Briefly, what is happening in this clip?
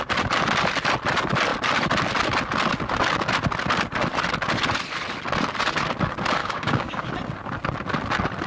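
Strong gusting wind buffeting the microphone: a loud, dense rush broken by many rapid crackles.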